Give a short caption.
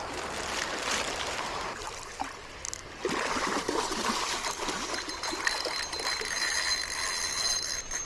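River water rushing and gurgling over rocks in a steady flow.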